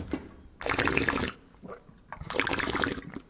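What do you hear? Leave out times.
Someone drinking from a water fountain.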